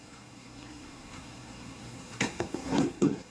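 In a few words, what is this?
camera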